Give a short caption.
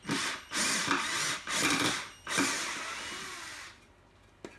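Workzone cordless drill-driver running on a large screw in a wooden board in about six short bursts, the last one longer and tailing off.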